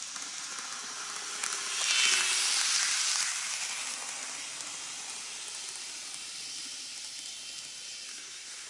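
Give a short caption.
N gauge model electric trains running on curved track.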